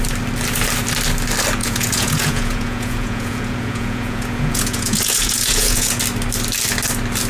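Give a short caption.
Plastic and foil trading card pack wrappers crinkling and tearing as packs are ripped open by hand. It comes in several bursts, with quieter clicks of card handling in between.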